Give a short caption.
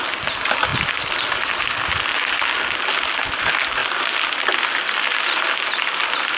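Steady crunching and crackling on a forest trail.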